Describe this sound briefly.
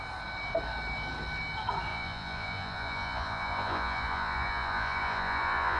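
A steady low rumble under a hiss, with a few faint held tones above it, slowly growing louder.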